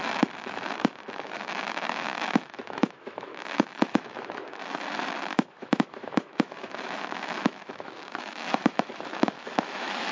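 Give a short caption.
Aerial fireworks going off: a fast, irregular run of sharp bangs from bursting shells, over a constant hiss.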